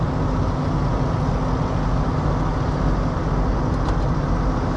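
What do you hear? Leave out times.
Diesel semi-truck engine idling with a steady low drone, over a haze of road traffic.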